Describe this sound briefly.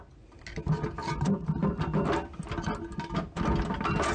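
A steel pry bar levering and knocking at the joint of a cast-iron transmission housing: repeated metal clinks and scrapes in bursts, some with a short ring. The housing section is being worked apart at its seam.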